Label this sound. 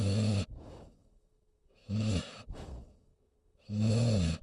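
dog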